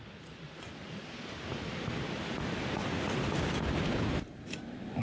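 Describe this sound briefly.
Split firewood pieces knocking against each other in a run of sharp separate clacks as they are stacked into a small fire, over a steady noise of surf and wind.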